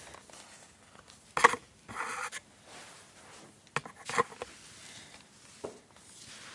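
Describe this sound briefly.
Plastic wrapping rustling and crinkling as a new laptop is worked out of its protective sleeve, with scattered sharp clicks and knocks from handling the laptop and its cardboard box.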